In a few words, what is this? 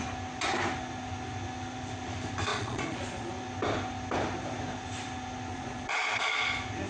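workshop noise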